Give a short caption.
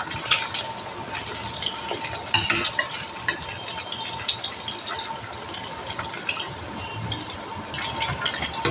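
Batter-coated chicken pieces deep-frying in hot oil in a steel kadai, a continuous crackling sizzle, while a slotted metal spatula scrapes and clinks against the pan as the pieces are turned.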